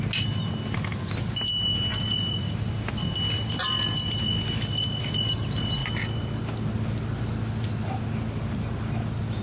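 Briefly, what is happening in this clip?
Sharp metallic clicks.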